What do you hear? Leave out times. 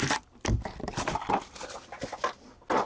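Foil wrappers of 2014-15 Fleer Ultra hockey card packs crinkling as the packs are handled and stacked, in a series of short, irregular rustles.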